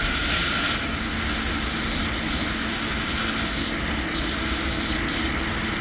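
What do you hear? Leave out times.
Jet ski engine running at a steady cruise, an even drone mixed with rushing wind and water noise, picked up by a camera mounted on the craft.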